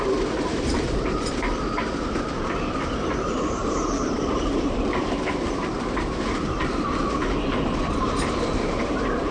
workum, het zool: marina, berth h - the city, the country & me: marina, aboard a sailing yacht
stormy night (force 7-8), short after midnight, the wind is flapping the tarp
the city, the country & me: july 21, 2008